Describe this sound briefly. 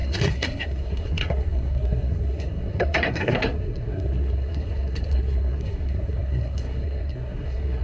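Fishing boat's engine running steadily with a low rumble.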